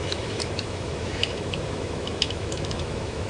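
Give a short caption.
Small irregular clicks and scratches of a thin metal tool prying the skates off the underside of a Glorious Model O- gaming mouse.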